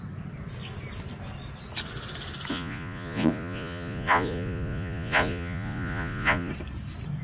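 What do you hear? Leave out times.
A series of sharp knocks over a steady low rumble.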